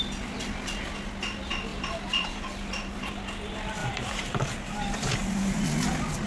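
Irregular light clicks and taps from wires, tools and a plastic switch board being handled on a workbench, over a steady low hum.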